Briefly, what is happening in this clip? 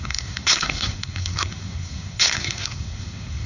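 Ferro rod of a Lightning Strike fire steel struck again and again with its sliding striker.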